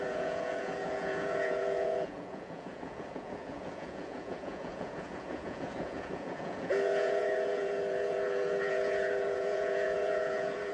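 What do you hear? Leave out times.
Canadian Pacific G5a 4-6-2 No. 1201's steam chime whistle blowing four blasts, long, long, short, long: the road-crossing signal. Beneath it the moving train rumbles and clatters steadily.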